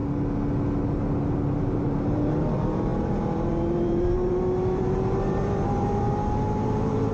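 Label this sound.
car engine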